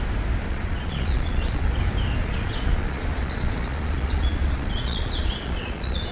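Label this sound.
bird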